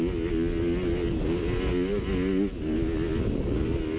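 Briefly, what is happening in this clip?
Yamaha dirt bike engine being ridden hard, revving up and falling back over and over as the rider accelerates, shifts and backs off through the turns.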